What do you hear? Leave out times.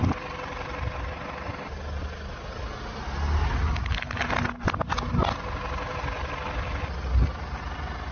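Car rumbling at low speed as its tyre rolls over objects.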